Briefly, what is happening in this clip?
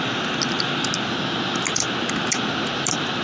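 Computer keyboard keystrokes, sparse and irregular, as names are typed one key at a time, over a faint steady hiss.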